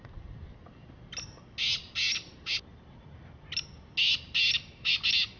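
Black francolin calling twice, a couple of seconds apart. Each call is a short faint note followed by three or four loud notes in quick succession.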